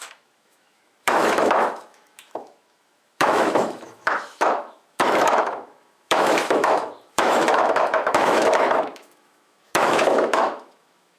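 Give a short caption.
Hammer blows smashing a plastic action figure on a wooden workbench.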